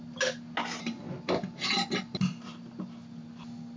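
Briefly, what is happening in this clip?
Dried lotus root slices clicking and rattling against glass as they are dropped by hand, a few at a time, into glass mason jars, with occasional sharper taps of glass and lid. A steady low hum runs underneath.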